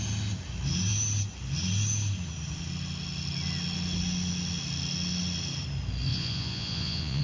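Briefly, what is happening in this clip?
Lifted Ford Super Duty pickup's engine revving up and easing off again and again as the truck works through soft beach sand, with a high whine rising and falling above it.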